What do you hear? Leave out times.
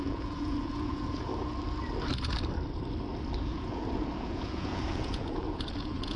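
Wind buffeting the camera microphone and bicycle tyres hissing over wet pavement on a ride in the rain, with a steady hum under the noise.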